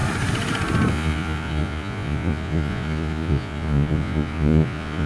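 Strong wind buffeting the microphone in irregular low gusts.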